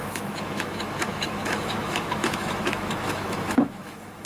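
A person chewing a mouthful of stir-fried green pepper and tofu over rice, with small irregular wet mouth clicks several times a second. A sharper click comes near the end, then it goes quieter.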